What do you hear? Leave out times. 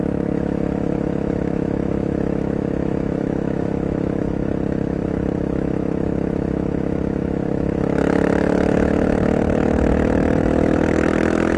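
Honda XR650R supermoto's single-cylinder four-stroke engine under way: steady at low revs.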